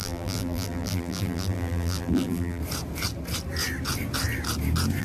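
A homemade fish scaler, a wooden stick with a bottle cap on its end, scraped repeatedly along a flathead fish's body, stripping off the scales in quick, regular strokes, about four a second.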